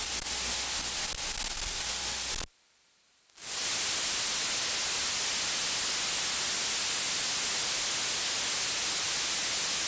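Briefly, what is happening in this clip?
Loud white-noise static recorded by an Aomway DVR/video receiver on its audio track, the fault that makes its recordings painfully loud.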